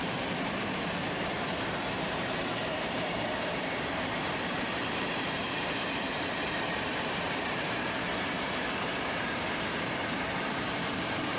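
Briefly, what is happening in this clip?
An ET22 electric locomotive sounds one short horn blast.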